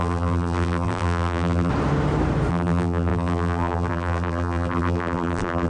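Camping stove burner running with a steady roar, growing a little louder about four and a half seconds in.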